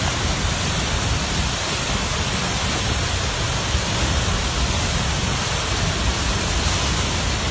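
River torrent of floodwater and broken ice surging downstream after an ice dam gives way: a loud, steady rushing.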